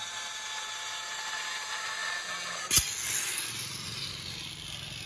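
Kainuo 4003 handheld electric tile cutter running as its disc cuts a 45-degree bevel in glazed ceramic tile. About three seconds in there is one sharp click, then the motor winds down with a falling whine.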